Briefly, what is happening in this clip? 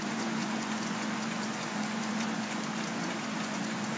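Mechanical clocks ticking: a rapid fine ticking over a steady low hum.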